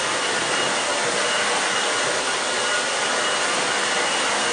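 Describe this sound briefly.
Handheld hot-air blower, a hair-dryer type, running steadily as it is swept over a wooden table top. It gives an even blowing rush with a faint high whine and is drying the surface finish.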